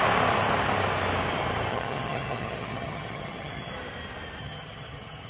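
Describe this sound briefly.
DHC-6 Twin Otter's PT6A turboprop engines running with a steady high turbine whine.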